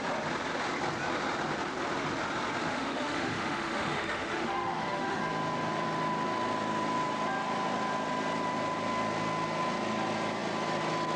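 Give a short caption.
Military vehicles driving slowly past in a street parade, their engines running, with crowd chatter.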